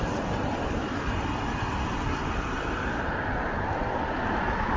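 Steady low rumble of ambient street noise, traffic and wind, with no distinct events; the higher hiss drops away about three seconds in.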